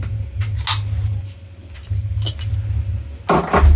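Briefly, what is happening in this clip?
Handling noise from a power cable and its plug being moved about.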